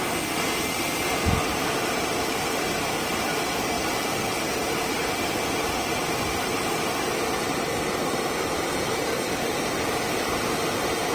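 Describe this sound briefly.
Steady whooshing noise of a motor-driven air blower running.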